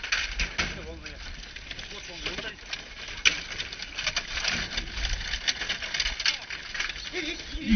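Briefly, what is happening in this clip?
Scrap strips and crushed drink cans rattling and crackling irregularly as terriers dig and hands pull the debris aside, with a few short calls.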